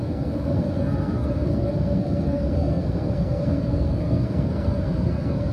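Automatic car-wash blower dryer running, a steady rush of air with a constant fan hum, heard from inside the car as the drying gantry passes over the rear.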